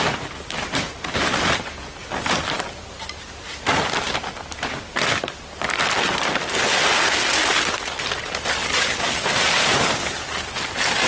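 Wooden poles and planks knocking as they are put down, a few sharp knocks with the loudest about three and a half seconds in, then a plastic tarp crackling as it is flapped out and pulled over a pile, with footsteps.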